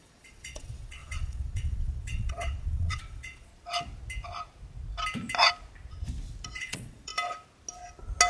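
A utensil scraping and tapping against a frying pan as eggs and sausage are served out onto a plate: a string of short clinks and scrapes, with the pan ringing briefly after the harder taps.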